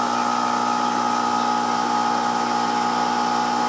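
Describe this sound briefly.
Low, steady electric hum of running aquarium equipment.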